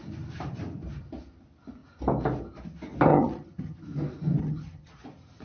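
Hands handling and pressing sweet rosca dough as small figurines are tucked into it, with irregular rubbing and handling sounds, loudest about three seconds in.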